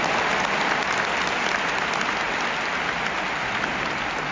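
Large arena crowd applauding at the end of a tennis point, a dense, steady clapping that begins to die down near the end.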